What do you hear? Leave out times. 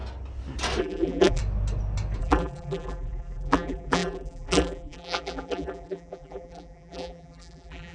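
Clatter of breakfast being prepared.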